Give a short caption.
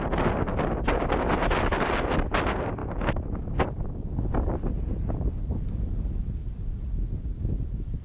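Strong wind buffeting the camera microphone in irregular gusts.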